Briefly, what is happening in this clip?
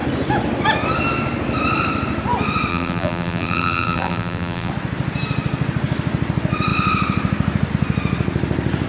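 Short honking animal calls repeated in runs of several through most of the stretch, over a steady low rumble.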